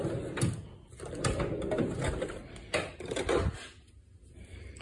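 Tool chest drawer being pulled open, then metal tools clattering and clinking as one is picked out of the drawer, with a sharp click about three and a half seconds in.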